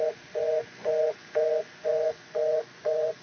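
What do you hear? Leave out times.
Landline telephone's fast busy (reorder) tone from the handset.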